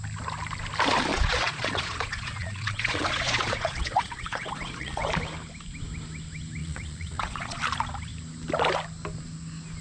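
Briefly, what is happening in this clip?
Water splashing beside a kayak as a hooked smallmouth bass is fought to the boat.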